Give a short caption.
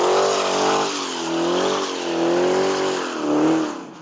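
Muscle car's V8 engine doing a burnout. The engine is held at high revs that rise and fall over and over as the tyres spin, with tyre noise underneath.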